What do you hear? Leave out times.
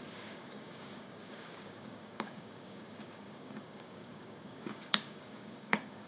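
A Bengal cat playing on a cat tree: sparse sharp clicks and taps from its claws and paws, about seven in a quiet room.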